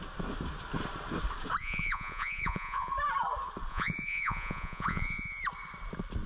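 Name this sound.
screaming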